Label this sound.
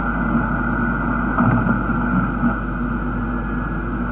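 mechanical drone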